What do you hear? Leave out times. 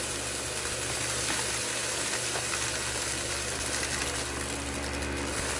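Dyson Ball Multifloor upright vacuum cleaner running on carpet, its motor and brush bar making a steady hum.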